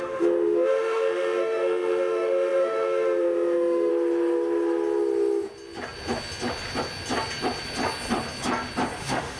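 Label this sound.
steam locomotive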